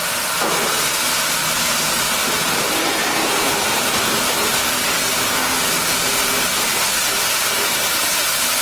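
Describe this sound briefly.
Hot air rework station blowing a steady hiss of hot air onto a USB flash drive's circuit board to melt the solder and free a chip, set at 270 °C with the airflow on 4.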